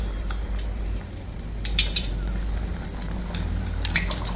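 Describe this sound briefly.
Maida dough tokri deep-frying in hot oil in a wok: a steady sizzling hiss.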